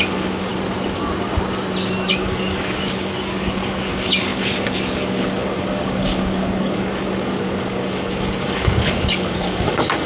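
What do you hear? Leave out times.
Steady insect chirring with scattered short bird chirps.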